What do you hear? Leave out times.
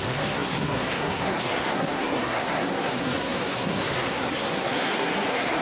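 Heavy rain falling steadily and pouring off the edge of a corrugated metal roof during a thunderstorm.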